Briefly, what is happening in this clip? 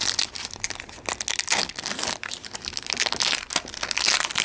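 A 1992 O-Pee-Chee Premier baseball card pack's foil wrapper crinkling and tearing as it is opened by hand: a steady run of sharp crackles and snaps.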